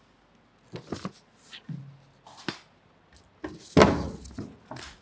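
Scattered knocks and clatters of objects handled on a table, with one loud, heavy thump about three and a half seconds in.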